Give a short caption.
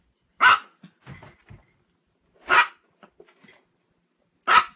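A Chihuahua barking.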